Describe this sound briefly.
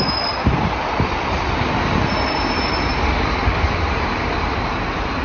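City bus passing close and pulling away: steady engine and road noise.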